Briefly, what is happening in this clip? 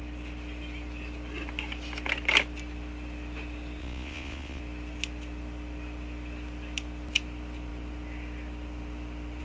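Scissors snipping through a fringe of hair.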